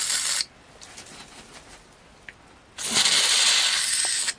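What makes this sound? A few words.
spray can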